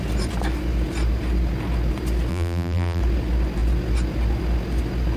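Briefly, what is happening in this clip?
Pen writing on lined paper: faint scratching of the nib with scattered small ticks as letters are formed, over a constant low hum.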